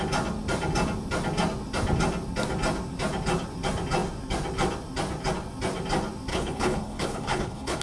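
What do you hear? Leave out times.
Narrow-gauge steam tank engine running, heard from its footplate.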